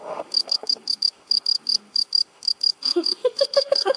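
Insect chirping: rapid, evenly spaced short high chirps, about five a second.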